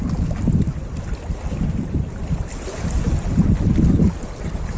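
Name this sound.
sea waves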